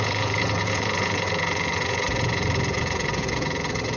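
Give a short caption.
Twin-tub washing machine spin-dryer motor spinning with its brake off, a loud and noisy running hum.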